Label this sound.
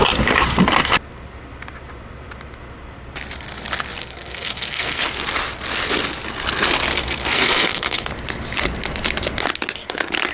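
paper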